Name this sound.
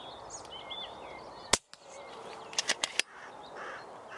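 crow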